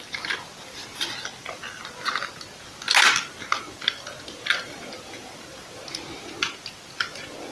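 Plastic shell of a DualShock 4 controller being pried apart by hand: faint scattered clicks and creaks, with one louder crack about two and a half seconds in.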